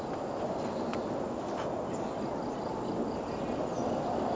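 Steady outdoor background noise: an even low rushing hiss with a faint, steady high tone above it and a few light ticks.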